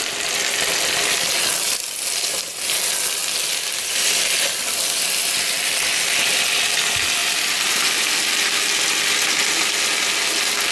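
Sliced potatoes and onion sizzling steadily as they fry in vegetable oil in a pan, with a couple of brief dips in the sizzle about one and a half seconds in.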